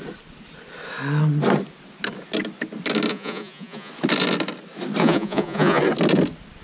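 A freshly landed bass in a mesh landing net, scuffing and knocking against the plastic hull of a fishing kayak as the net is brought aboard: a run of irregular rustling scrapes and knocks, thickest around four and six seconds in. A short low grunt comes about a second in.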